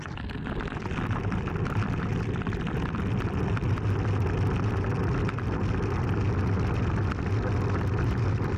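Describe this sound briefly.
Steady rush of wind over an action camera's microphone, mixed with tyre and road rumble, from a bicycle descending a rough paved road at speed.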